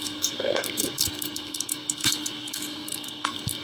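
Sparse, irregular keystrokes and clicks on a computer keyboard and mouse while code is edited, with one sharper click about two seconds in.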